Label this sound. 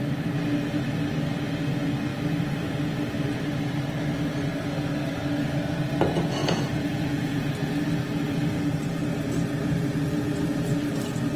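pot and utensil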